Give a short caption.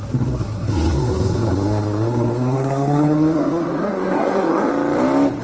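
Holden VY Commodore SS ute's LS V8 through a centre-exit exhaust.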